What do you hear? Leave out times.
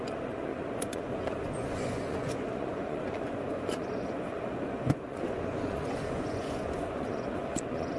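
Steady low background rumble.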